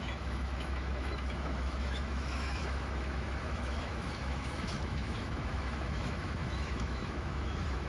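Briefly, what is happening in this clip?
Heavy earthmoving machines at work: crawler excavator and bulldozer diesel engines running.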